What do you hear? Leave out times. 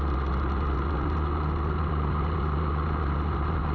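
A 500 mini sprint car's engine, heard from on board, running at an even pace.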